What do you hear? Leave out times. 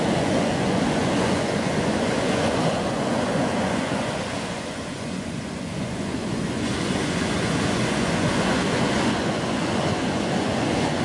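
Small sea waves breaking and washing up a sandy beach.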